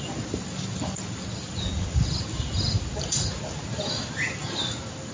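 Small birds chirping in short, scattered high calls, with a few sharp clicks.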